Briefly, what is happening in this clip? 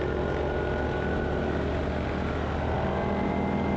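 Yamaha 700-class ATV's single-cylinder engine running at a steady cruising speed, with tyre and wind noise on a gravel road.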